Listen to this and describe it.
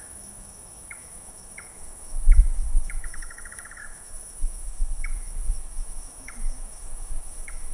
Soundscapes > Nature
Night Ambience, Cát Tiên, Vietnam (April 19, 2019)
Nocturnal soundscape recorded in Cát Tiên, Vietnam. Features insects, birds, and faint activity under the night sky.
Vietnam, insects, nocturnal, night, Ct, Ph, village, rural, ambience, ambient